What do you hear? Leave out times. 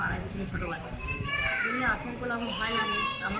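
A woman talking, with higher-pitched children's voices mixed in behind her.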